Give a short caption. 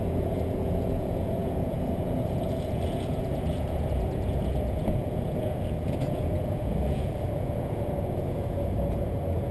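Low, steady rumble of a car's engine and tyres as it moves slowly, heard from a camera mounted on the car.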